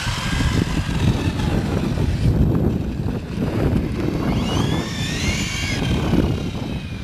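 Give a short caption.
Radio-controlled cars running hard: their motors whine in repeated sweeps, the pitch rising and falling as they accelerate, slow and pass, over a steady low rumble.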